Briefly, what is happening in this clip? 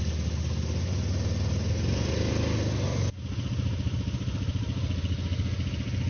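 Several small ATV engines, of up to 250 cc, running together at a steady idle.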